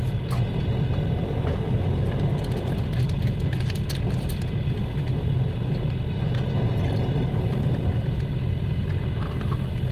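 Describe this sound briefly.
Steady low mechanical hum of a kitchen appliance. A few light knocks and clinks come on top as packets, utensils and a tray are handled.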